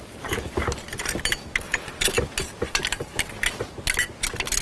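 Irregular light metallic clinks and scrapes as a metal collar and spacer are worked up and off an outboard lower unit's vertical drive shaft, with a few louder clinks near the end.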